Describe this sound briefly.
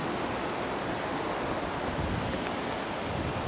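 River in flood, fast brown floodwater rushing steadily with a continuous hiss, with some wind buffeting the microphone.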